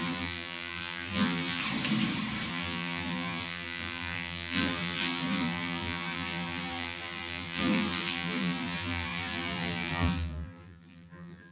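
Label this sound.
tap water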